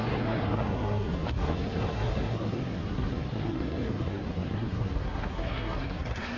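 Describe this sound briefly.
Wind buffeting the microphone.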